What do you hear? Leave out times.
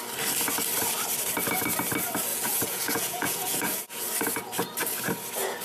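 Paper towel wiped and rubbed around the inside of a cast iron skillet.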